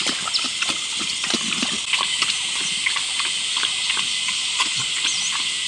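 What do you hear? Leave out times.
Animals moving about: many quick clicks and knocks over a steady high-pitched drone.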